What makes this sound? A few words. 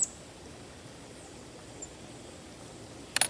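bird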